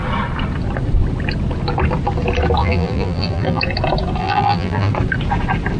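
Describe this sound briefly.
Used oil pouring in a thin, steady stream from a plastic drain pan into a plastic 5-gallon bucket, a soft trickle with small ticks.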